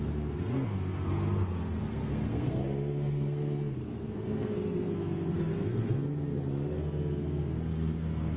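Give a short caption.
Supercar engines running at low speed as the cars roll past one after another.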